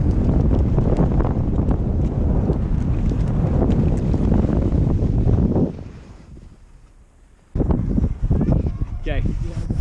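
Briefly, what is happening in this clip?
Heavy wind buffeting an action camera's microphone during a fast ski run, with skis scraping over packed snow.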